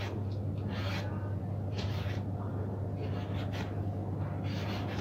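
Vegetable peeler scraping the green skin off raw bananas in short rasping strokes, about one a second, over a faint low steady hum.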